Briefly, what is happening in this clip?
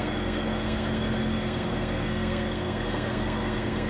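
A steady mechanical hum with a low pitched drone, like a fan motor running.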